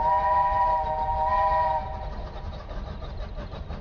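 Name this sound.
steam locomotive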